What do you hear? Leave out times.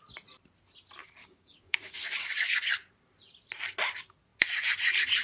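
Hand file rasping across the metal mating surface of a two-stroke brush-cutter cylinder to true it flat.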